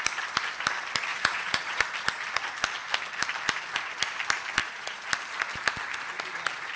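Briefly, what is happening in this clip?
Sustained applause from a large audience.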